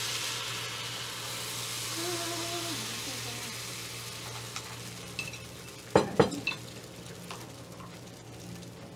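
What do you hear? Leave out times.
Rice-flour batter sizzling steadily as it is poured into the wells of a hot banh khot pan.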